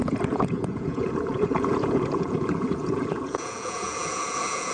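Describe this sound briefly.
Scuba breathing heard underwater.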